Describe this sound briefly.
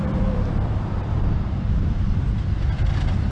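Manual-transmission car engine running, revved up during hill-start attempts.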